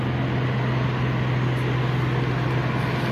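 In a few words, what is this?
traffic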